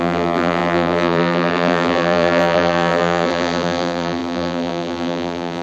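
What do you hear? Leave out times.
Passenger jet airliner passing overhead.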